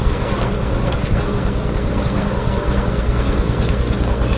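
Chicken and vegetables in a saucy skillet simmering with a steady bubbling hiss, with soft stirring in the pan.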